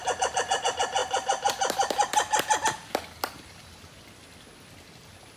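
An animal's rapid series of short pitched calls, about seven a second, growing louder and faster before breaking off about three and a half seconds in, with a few sharp clicks at the end.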